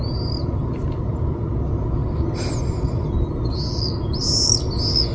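Birds chirping: a few short high calls near the start and a cluster of them a little after the middle, over a steady low rumble, with a few sharp clicks in between.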